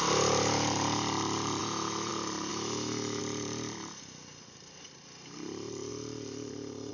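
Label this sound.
dune buggy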